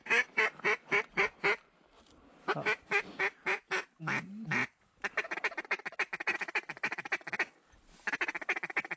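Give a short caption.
A hand-blown duck call worked by a hunter at incoming ducks.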